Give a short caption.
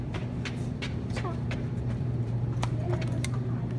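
Plastic strip-curtain flaps rustling and knocking together as they are pushed aside, in irregular clicks, over a steady low hum.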